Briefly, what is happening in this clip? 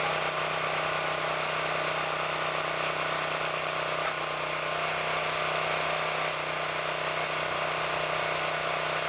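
Small gasoline engine of a Gripo 260GX vertical hydraulic log splitter running at a steady speed, driving the splitter's hydraulic pump.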